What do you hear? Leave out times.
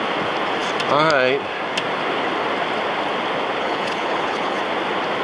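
Rushing water of a shallow river rapid around the canoe, a steady hiss of fast water over rocks.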